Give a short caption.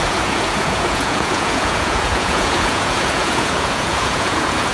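Steady rushing of fast-rising floodwater, with a few faint ticks.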